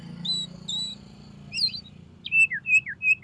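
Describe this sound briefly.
Oriental magpie-robin (kacer) singing.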